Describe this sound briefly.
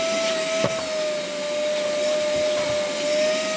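A small electric motor running steadily: a constant whine over an even hiss.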